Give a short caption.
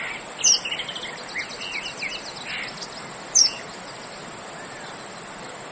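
Birds chirping over a steady outdoor hiss.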